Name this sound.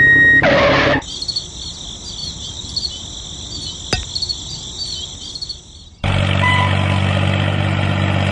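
tractor engine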